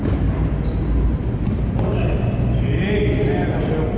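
Badminton rally on an indoor court: racket strikes on the shuttlecock and players' footfalls, with one sharp hit about one and a half seconds in.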